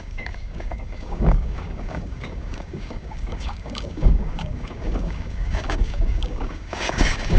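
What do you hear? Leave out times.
Wind rumbling on the microphone on an open boat at sea, with a few thumps and knocks.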